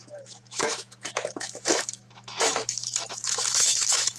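Foil wrapper of a hockey card pack being torn open and crinkled by hand, a run of sharp crackles that grows denser in the second half. A low steady hum runs underneath.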